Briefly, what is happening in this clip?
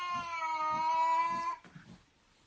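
Domestic cat yowling.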